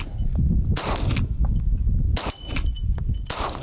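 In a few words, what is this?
pistol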